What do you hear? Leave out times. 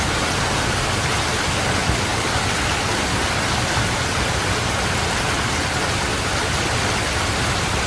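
Steady rain falling, an even hiss of drops that neither builds nor fades.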